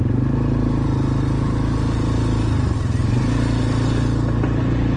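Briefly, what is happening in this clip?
Small motorcycle engine running as the bike is ridden, its note easing off and picking up again a few times with the throttle.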